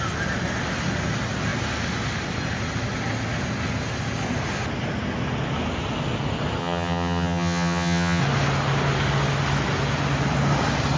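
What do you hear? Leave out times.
Sawmill band saw running and cutting through a thick wooden slab.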